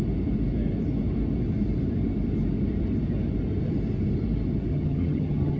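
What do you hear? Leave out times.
Steady low rumble inside the cabin of a Boeing 757-200 descending on approach to land: engine and airflow noise heard from a window seat over the wing.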